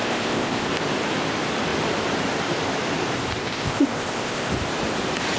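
Steady rushing hiss of heavy rain falling, heard from a high balcony.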